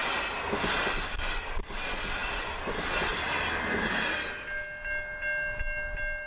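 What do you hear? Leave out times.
Steel passenger cars of The Ghan rolling past, their wheels clattering in a steady, even rhythm.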